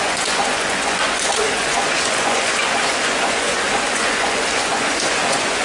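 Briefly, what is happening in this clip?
Light drizzling rain falling on an asphalt road: a steady fine hiss with many individual drops ticking sharply.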